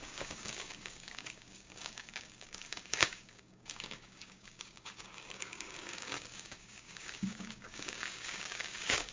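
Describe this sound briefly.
A USPS mailing envelope being handled and opened by hand: continuous crinkling and rustling of the envelope material, with a few sharp snaps.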